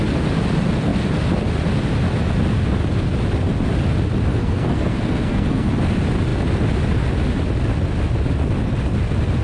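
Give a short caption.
Steady wind rumble on the microphone mixed with the road noise of a car driving at speed on a highway; an even, unbroken noise, heaviest in the low end.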